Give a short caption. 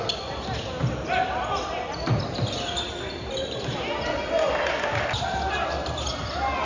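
Basketball bouncing on the court during live play, echoing in a large gym hall, with voices calling out over it.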